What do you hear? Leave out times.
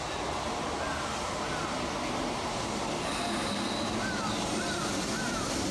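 Keisei electric train running in along the platform on curved track, its rumble growing steadily louder as it draws nearer. Over it, a crow caws several times in short groups of two or three.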